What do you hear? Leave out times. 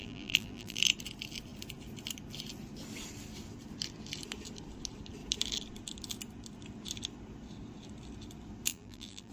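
Small scissors snipping and cutting through a cicada's thin abdominal shell: scattered faint crackles, clicks and short scrapes, over a low steady hum.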